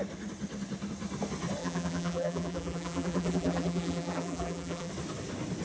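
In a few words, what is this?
steam train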